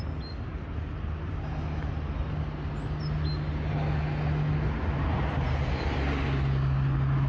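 Road traffic: cars driving past on the road alongside, with a steady low engine hum and tyre noise that swells as a car comes close in the second half.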